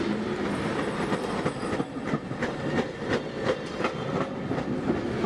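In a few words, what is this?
train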